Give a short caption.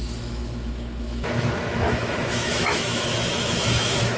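Low steady hum with a few single sharp clicks.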